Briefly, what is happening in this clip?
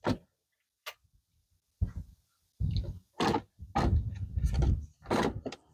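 Wooden stake-bed side panels knocking and clunking as they are seated onto a golf cart's rear bed and their hinges lined up.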